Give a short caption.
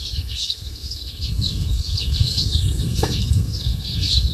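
Birds chirping in a faint, continuous chatter, with one falling call.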